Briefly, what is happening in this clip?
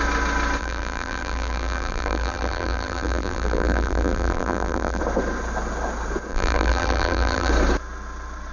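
Iseki TA375F compact tractor's diesel engine running as the tractor is driven and turned, its level rising and falling several times, with a couple of brief sharp knocks in between.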